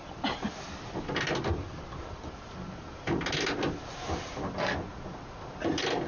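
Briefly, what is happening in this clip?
Spanner work on bolts through a van's rear door: several short, irregular bursts of ratcheting and metal clicking as the nuts are tightened.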